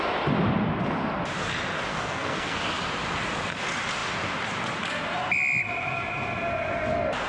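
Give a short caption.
Ice hockey game heard from a skating referee's helmet.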